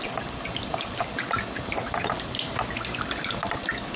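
Handmade stoneware cat drinking fountain running: water spilling from its shell tower into the glazed bowl, with many irregular drips and plinks over a soft steady trickle.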